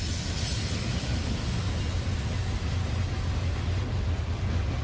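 Covered hopper cars of a freight train rolling past close by, with a steady, unbroken rumble of steel wheels on the rails.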